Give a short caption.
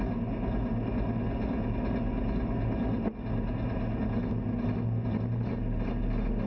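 John Deere Super Farm pulling tractor's turbocharged diesel engine idling steadily at the line.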